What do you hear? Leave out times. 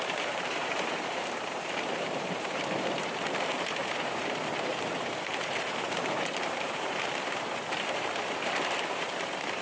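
Steady rain falling: a constant hiss with scattered drop ticks.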